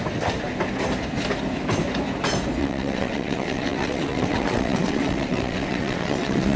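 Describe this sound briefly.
Passenger train running at speed, heard from aboard: a steady rumble and rush of air, with the wheels clicking over rail joints again and again.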